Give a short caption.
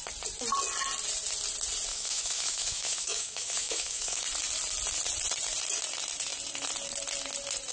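Green chillies frying in hot oil in a metal kadai: a steady high sizzle with many small sharp pops, and a metal spatula stirring and scraping them.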